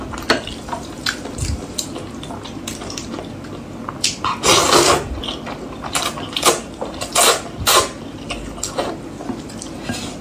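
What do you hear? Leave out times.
Close-miked eating of hot and sour glass noodles.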